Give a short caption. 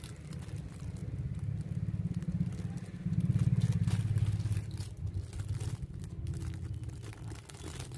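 Clear plastic doll packaging crinkling and rustling in the hands, in many short irregular crackles.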